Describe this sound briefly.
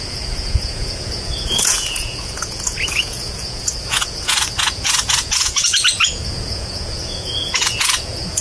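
Bulbuls chirping and calling in short whistled phrases over a steady high insect drone.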